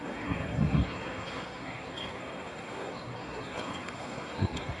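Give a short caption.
Footsteps on gravel and a few light knocks over a quiet outdoor background.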